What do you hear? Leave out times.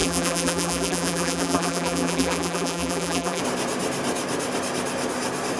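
Prismacolor colored pencil shading on Bristol paper: quick, even back-and-forth strokes make a faint, steady scratching.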